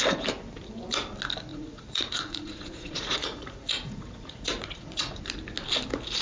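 Snow crab shells cracking and crunching as the legs and claws are broken open and eaten, with chewing. There are about a dozen sharp cracks at uneven intervals.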